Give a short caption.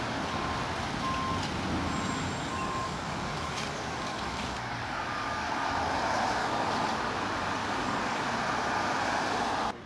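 City street traffic noise, a steady wash of passing cars.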